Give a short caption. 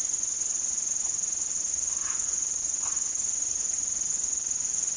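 A dense, steady, high-pitched chorus of singing crickets in a wild field recording.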